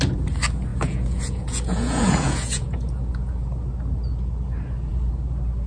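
A few scratchy brush strokes through a cat's fur, then a cat hisses once, briefly, a little over one and a half seconds in.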